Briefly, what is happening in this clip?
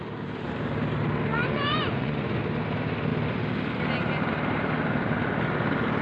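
Motorcycle engine running steadily while riding along a road, with wind noise.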